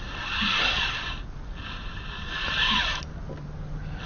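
Spinning fishing reel being cranked to bring in a hooked fish: two spells of whirring, each about a second and a half, with a short pause between.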